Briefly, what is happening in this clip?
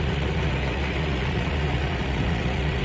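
Kubota tractor's diesel engine running at a steady speed as the tractor drives along a road, one even low engine note.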